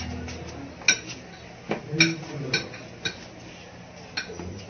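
Spoons and forks clinking against plates while several people eat, about seven sharp clinks at irregular intervals, each ringing briefly.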